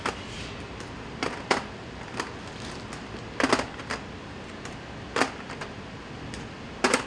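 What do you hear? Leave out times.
Irregular light clinks of aluminium pudding moulds knocking together as frozen pudding discs are set into them by hand, over a steady background hiss. The clicks come singly and in short clusters, about a dozen in all.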